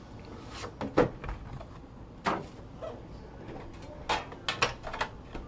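Light knocks, taps and sliding from a box of trading cards being handled and its lid lifted off: a few scattered clicks, with a quick cluster of them about four and a half seconds in.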